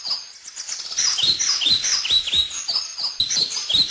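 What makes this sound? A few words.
bird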